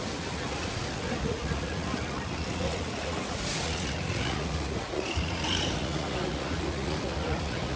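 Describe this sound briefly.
Boat engine with a steady low rumble, mixed with wind and water noise as heard aboard a river boat.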